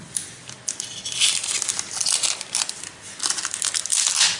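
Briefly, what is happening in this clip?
A few light clicks.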